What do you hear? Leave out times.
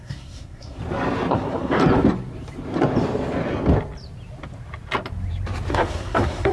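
Camp gear being handled and packed: a scatter of knocks, clicks and rustles, with small birds chirping faintly in the background.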